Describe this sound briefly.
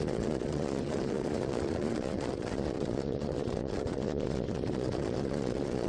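Wind rushing over the microphone of a motorcycle-mounted camera at a steady cruising speed, with the motorcycle's engine and road noise blended in underneath. It is a loud, even rush that does not change.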